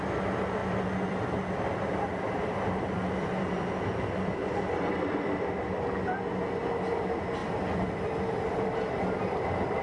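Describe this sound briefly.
Kintetsu 6200 series electric train running, with a motor and gear whine that slowly drops in pitch.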